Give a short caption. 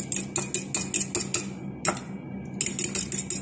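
Metal spoon beating eggs in a ceramic bowl.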